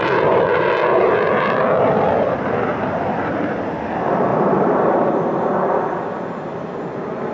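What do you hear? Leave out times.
Dassault Mirage 2000-9 fighter jet flying past.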